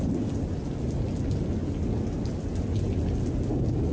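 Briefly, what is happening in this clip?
Heavy rain falling steadily with thunder.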